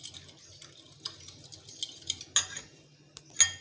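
Metal spoon stirring powdered spices into milk in a small glass bowl, scraping and clinking against the glass, with a few sharp clinks, the loudest near the end.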